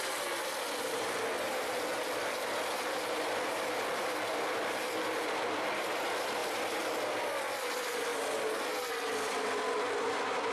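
A pack of NASCAR Nationwide stock cars racing past at speed, their V8 engines making a dense, steady drone, with pitch sliding down as cars go by.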